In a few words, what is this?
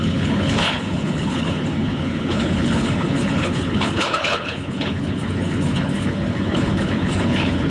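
diesel machinery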